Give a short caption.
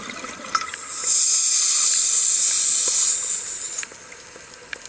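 Scuba diver breathing through a regulator underwater.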